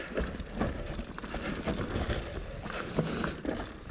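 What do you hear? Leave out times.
Mountain bike descending a rough forest singletrack at speed: tyres rolling over dirt, rocks and roots, with the bike rattling and clattering on many small impacts.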